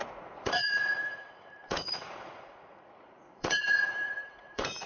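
Four .45 ACP pistol shots from a Remington R1 Limited double-stack 1911, with steel targets ringing on hits. A clear ringing tone lasts about a second after the first and third shots.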